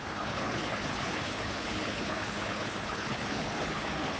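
MAN concrete mixer truck's diesel engine running steadily as the truck drives slowly, with an even hiss of road and air noise over a low hum.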